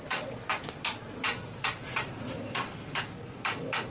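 A quick series of sharp knocks or claps, about three a second and slightly uneven, over a faint steady hum.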